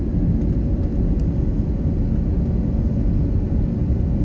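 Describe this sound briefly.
Steady cabin noise of an Airbus A321neo on approach, heard inside the cabin: a low rumble of airflow and its Pratt & Whitney PW1100G geared turbofan engines.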